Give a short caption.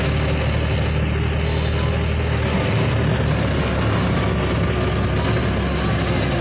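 Bus engine running under load on a mountain road.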